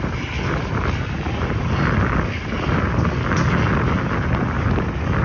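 Heavy diesel dump truck engine running as the truck rolls slowly forward, a steady low rumble that swells slightly in the middle.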